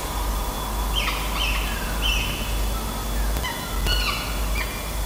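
Peregrine falcon chicks giving faint, short high-pitched begging cheeps as they are fed, about a dozen notes in two quick runs, over a steady low hum.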